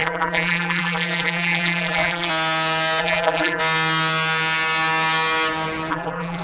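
Ship's horn sounding one long, steady, loud blast. Near the end its higher tones drop away, leaving a lower drone with rumble underneath.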